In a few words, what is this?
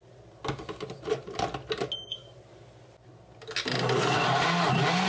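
blender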